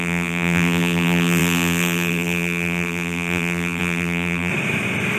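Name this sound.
vehicle engine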